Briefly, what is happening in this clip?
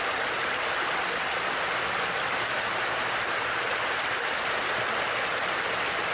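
Water rushing steadily over a small weir.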